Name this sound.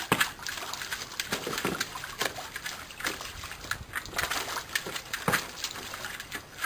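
water splashing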